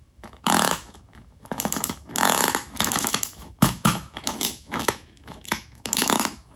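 A battery-powered plastic toy engine being handled for a test: irregular plastic scrapes and rustles, with a couple of sharp clicks about three and a half seconds in.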